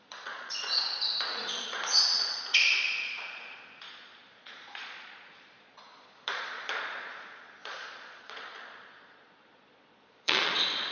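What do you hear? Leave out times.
Table tennis ball clicking off the paddles and the table in quick rallies, each strike trailing off in echo. Three rallies come one after another with short quiet pauses between.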